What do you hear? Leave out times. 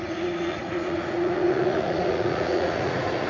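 Air Europa Airbus A330's jet engines running at low power as the airliner taxis on the runway: a steady drone with a held whining tone.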